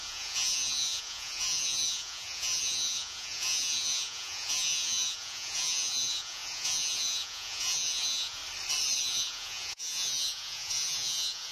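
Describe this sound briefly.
Angle grinder with an abrasive disc grinding a leaf-spring steel knife blade.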